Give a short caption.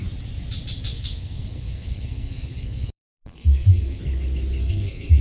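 Steady high-pitched drone of insects in the streamside vegetation, with a few short bird chirps.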